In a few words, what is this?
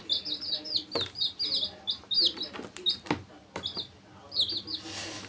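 chicks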